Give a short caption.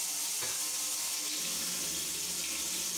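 Kitchen faucet running steadily into a sink, the water noise starting abruptly.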